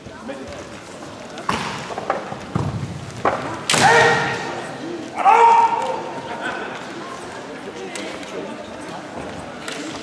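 Kendo players' kiai: loud drawn-out shouts, three of them (about 3.5 s in, about 5.5 s in and near the end), with a few sharp knocks of shinai or stamping feet on the wooden floor before them.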